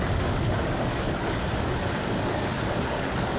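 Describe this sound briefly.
Steady rushing of running water, an even hiss that holds at a constant level throughout.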